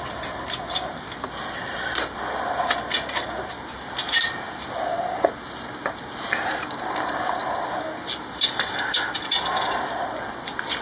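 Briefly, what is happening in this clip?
Irregular light metallic clicks and clinks as a coil exhaust spring is stretched with a spring hook and hooked onto the tabs at a stainless steel exhaust pipe joint.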